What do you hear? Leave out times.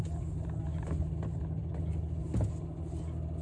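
A small motor running with a steady low hum.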